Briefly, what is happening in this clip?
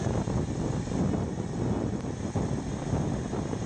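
Road bike descending at speed: wind buffets the microphone.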